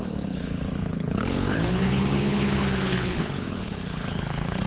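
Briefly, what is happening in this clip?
STIHL FS 131 R string trimmer's four-stroke 4-MIX engine running at high throttle while the spinning line cuts grass along a concrete edge.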